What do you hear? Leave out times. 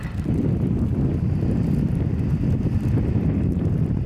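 Wind buffeting the microphone: a loud, rough, low rumble that stays heavy and gusty throughout.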